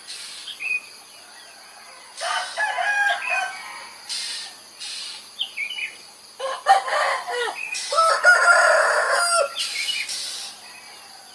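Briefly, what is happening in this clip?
Roosters crowing over and over in the dawn, among chirping birds, with a steady high-pitched hum underneath.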